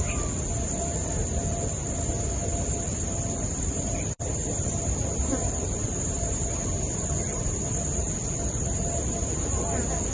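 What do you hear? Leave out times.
Insect chorus droning steadily at a high pitch.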